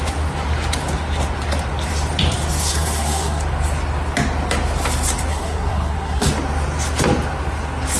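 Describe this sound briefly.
Plastic air-intake piping and its rubber coupler being handled and pushed into place on an engine: scattered light knocks and clicks of plastic parts.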